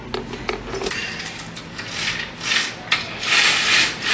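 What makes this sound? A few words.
roller blind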